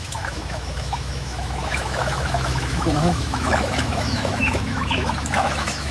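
Shallow stream water trickling and sloshing as a person wades in rubber boots and handles a plastic basket in the water, with scattered small splashes.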